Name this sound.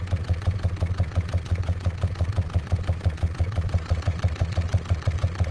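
car engine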